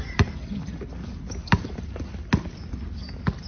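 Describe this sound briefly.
A basketball being dribbled on a hard court.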